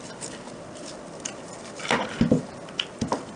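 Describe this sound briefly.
Handling noise from assembling a small compressor: steel rods and cylinder sleeves being fitted into a 3D-printed plastic block, with scattered clicks, taps and light scraping.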